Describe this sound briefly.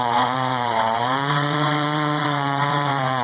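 Stihl MS440 two-stroke chainsaw with a 30-inch bar cutting through a large log round at full throttle, its pitch wavering under load.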